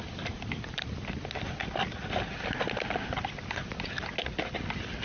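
Small wood campfire crackling, with irregular sharp pops about a second apart, together with the rustle of a paper packet being shaken out into a metal camp mug.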